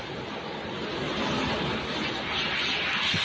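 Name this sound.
wind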